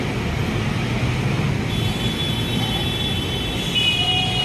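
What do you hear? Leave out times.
Busy city street traffic: a steady rumble of car, van and motorcycle engines and tyres passing below.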